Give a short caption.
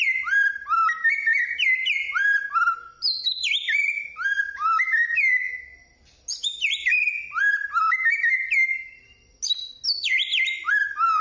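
White-rumped shama (murai batu) singing loud, rapid phrases of quick descending whistled notes.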